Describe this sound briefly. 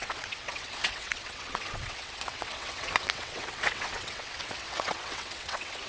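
Rain falling on wet leaf litter in woodland: a steady hiss with many scattered sharp drip ticks, and a few soft low thuds.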